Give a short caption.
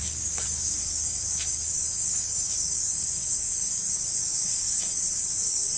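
Crickets trilling steadily in a high continuous chorus, with a few faint short clicks.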